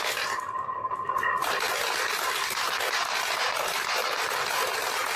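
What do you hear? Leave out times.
Glass marbles rolling down a wooden serpentine track, a dense rattle of clicks and clinks as they knock against one another and the wooden walls.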